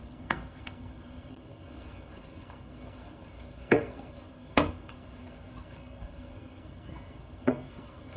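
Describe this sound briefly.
A few sharp knocks, as a plastic dough scraper and a wooden rolling pin are handled and set down on a marble countertop while dough is divided and rolled out, over a faint steady hum.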